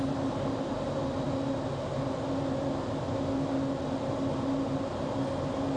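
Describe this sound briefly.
Steady hum of a stationary Bombardier ART Mk II automated metro train's onboard equipment, a low and a mid tone held steady over a hiss, heard from the cab.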